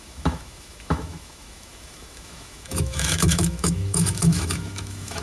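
Light clicks and taps: two soft ones about half a second and a second in, then a cluster of louder, sharper ones from about three seconds in, over a low hum.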